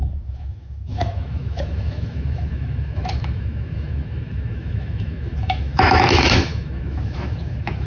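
Light clicks and taps of small hands handling a little plastic tube and its yellow plastic cap, then a brief loud rattle about six seconds in.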